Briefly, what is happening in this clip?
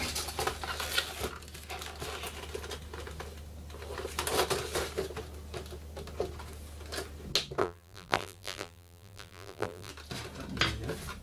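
Cardboard and plastic window-box packaging being handled and opened.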